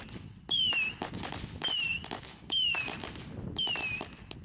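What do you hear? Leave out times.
Ground fireworks going off in a long rapid series.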